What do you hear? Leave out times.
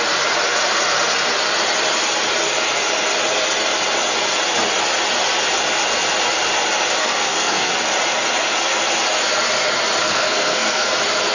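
Hand-held dryer blowing steadily, a constant airy hiss, drying freshly applied glitter glue and paint so they set quickly.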